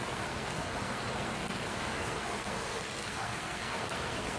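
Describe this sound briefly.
Rain falling steadily, with a few faint drops ticking now and then.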